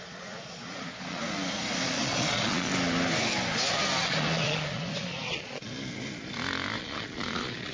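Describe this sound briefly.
Dirt bike engines revving up and down and passing, heard across several short clips that cut off sharply from one to the next.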